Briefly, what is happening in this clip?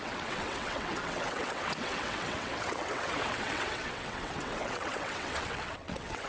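Wave-pool waves rushing and splashing, a loud steady churn of water that rises and falls as the swells come through.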